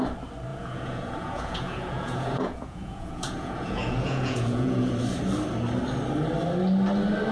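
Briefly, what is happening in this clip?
Handling noise from a small plastic-cased 12 V lead-acid motorcycle battery being wiped with a tissue on a wooden table.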